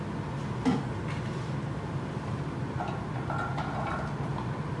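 A single sharp clack of kitchenware about a second in, then soft scraping as diced chicken is tipped from a bowl into a skillet on the stove, over a low steady hum.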